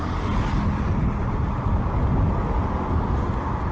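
Steady rush of wind over the microphone of a handlebar-mounted camera on a moving bicycle.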